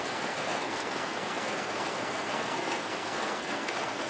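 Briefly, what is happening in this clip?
Heavy rain falling steadily, a loud, even, unbroken hiss of water.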